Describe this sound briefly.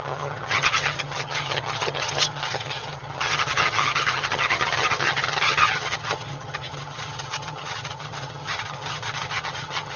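Repeated hand rubbing strokes on a used 14-inch steel wheel rim, irregular scrubbing passes.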